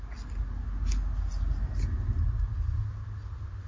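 Handling of a box of lip liner pencils on a desk: faint scattered clicks and rustles over a low rumble of the desk or microphone being knocked.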